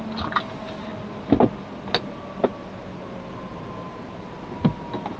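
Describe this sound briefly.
Scattered clicks and knocks of a pilot handling switches and equipment in a quiet small-jet cockpit.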